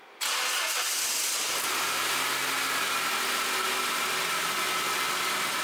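Saab B204 2.0-litre turbocharged four-cylinder engine starting up after its sump refit and fresh oil fill: it fires about half a second in and settles into a steady idle.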